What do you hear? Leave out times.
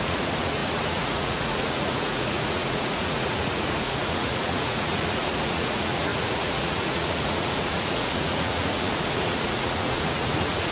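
Steady rush of water pouring over a wide dam spillway, an even, unbroken hiss.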